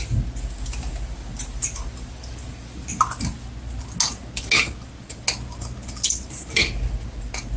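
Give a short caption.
Small metal spoon clicking against a ceramic plate and an eggshell while scooping soaked rice into the shell: faint, scattered clicks and taps.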